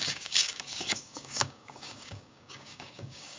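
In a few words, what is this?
paper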